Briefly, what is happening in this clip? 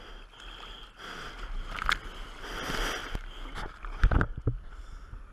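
Sea water rushing and splashing around a surfboard and the action camera mounted on it, swelling and easing.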